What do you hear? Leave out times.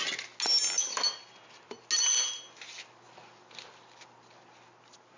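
Metal tyre-changing tools clinking against an electric-scooter wheel while a tight tyre is being worked onto the rim.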